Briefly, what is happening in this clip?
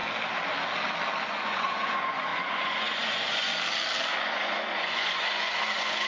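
Demolition derby cars' engines running and revving, with tires squealing and skidding as the cars spin and ram each other.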